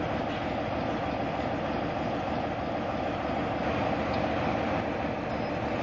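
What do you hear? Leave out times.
Heavy diesel locomotives idling with a steady engine drone.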